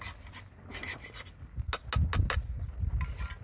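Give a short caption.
A metal spoon scraping and clinking against a metal cooking pot as rice is stirred over a campfire.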